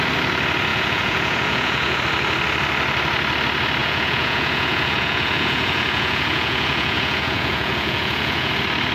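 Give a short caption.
New Holland 480 tractor engine running steadily under load while driving a wheat thresher through its PTO shaft. The threshing drum whirs with it as wheat is fed in.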